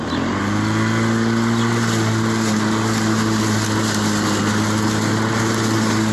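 Viking MA 400 cordless lawn mower's electric motor and blade spinning up with a rising whine over the first half-second, then running at a steady pitch while mowing grass.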